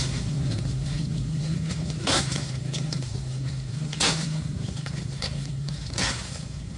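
A long wooden pole striking the branches of a tree to knock leaves down: four sharp whacks about two seconds apart, over a low steady hum.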